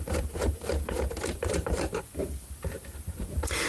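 Hand screwdriver turning small screws out of a plastic floodlight housing: a run of light, irregular clicks and scrapes.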